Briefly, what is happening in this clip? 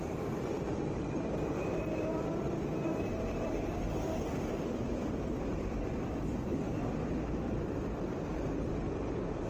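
Hong Kong double-decker tram running along its street track, heard from on board.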